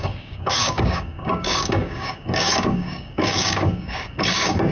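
Ratchet wrench worked in strokes about once a second, turning the threaded rod of a screw-type bushing press tool. It is pulling the rubber-and-aluminium rear lower control arm inner bushing of a BMW E90 into the subframe under heavy load.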